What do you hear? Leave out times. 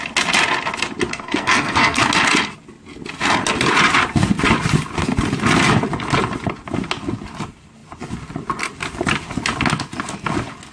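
Crinkling of a clear plastic sticker packet and sticker sheet being handled, with stickers peeled off the sheet, in irregular bursts broken by a few short pauses.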